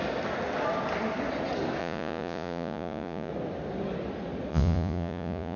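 Table tennis rally: the ball clicking off the paddles and the table over a steady background of voices echoing in a large hall. A single loud, low thump about four and a half seconds in.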